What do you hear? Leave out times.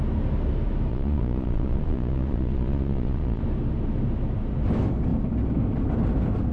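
Single-engine propeller light aircraft heard from inside the cockpit, its engine and propeller running steadily on landing.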